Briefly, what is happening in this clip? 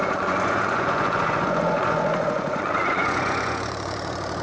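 IHC 633 tractor's diesel engine running under load while pulling a trailer, its note and loudness shifting several times.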